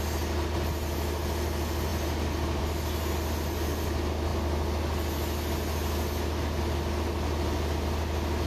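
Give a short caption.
Sawmill machinery running steadily without cutting.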